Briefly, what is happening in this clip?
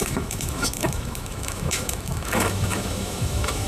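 Aluminium steamer pot and lid knocking and clattering as the lid is handled.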